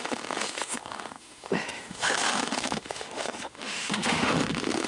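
Crunching and crackling of ice and snow at an ice-fishing hole as it is worked by hand and with a scoop, with scattered sharp clicks and uneven bursts of scraping noise.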